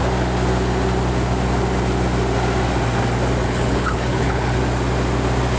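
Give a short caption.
Excavator engine running steadily while its boom-mounted chainsaw attachment cuts wood.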